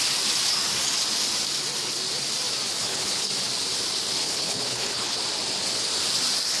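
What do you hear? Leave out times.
Fountain water pouring steadily into its basin: a constant splashing rush.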